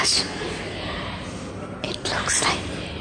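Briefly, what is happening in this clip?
Whispered speech, close to the microphone, in four short bursts over a faint room hiss.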